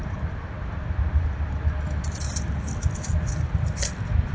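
Small dry clicks and crackles, coming in a quick run from about halfway, as squirrels forage among scattered seed and hulls close to the microphone, over a constant low rumble.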